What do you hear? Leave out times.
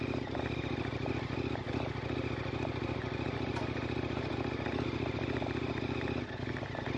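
The 2018 KTM 1090 Adventure R's 1,050 cc LC8 V-twin engine running steadily as the bike is ridden.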